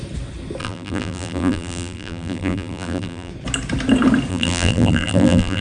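Drip coffee maker brewing, hot coffee dripping and trickling into its glass carafe.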